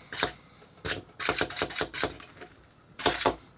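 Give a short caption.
Clockwork of a small plastic wind-up Rowlet toy clicking in short, uneven bursts of sharp ticks, with brief pauses between them.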